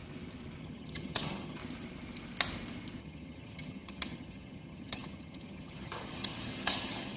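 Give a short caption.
Pieces of broken pallet wood knocked into the open firebox of a Lincar wood-burning cook stove.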